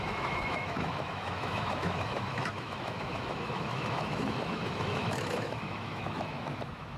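Miniature railway passenger carriages rolling past on the track: a steady rumble of wheels on rails with frequent clicks over the rail joints, easing off near the end as the last carriage goes by.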